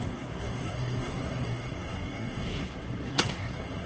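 Garlic powder shaker being shaken over a bowl of marinating chicken, a faint rhythmic shaking a few times a second that stops after about a second and a half. A couple of light clicks follow near the end.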